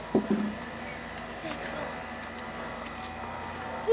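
A brief voice sound about half a second in, short and wordless, over a steady quiet outdoor background with a few faint small ticks.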